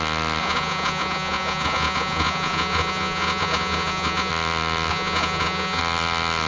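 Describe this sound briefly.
1946 Super Cyclone .604 (10cc) two-stroke spark-ignition model engine running flat out on a test stand, turning a 14x6 wooden propeller.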